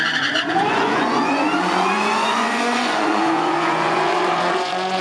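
Drag-racing cars, a Ford Mustang and a Ford Focus: a loud tyre squeal cuts off about half a second in. Then the engines rev hard, rising in pitch under acceleration. A gear change comes about three seconds in, and the engines pull on steadily.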